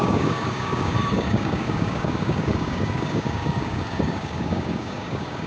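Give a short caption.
Motorcycle running at road speed, heard as a dense, rumbling rush of engine and wind noise with irregular crackling buffets on the microphone.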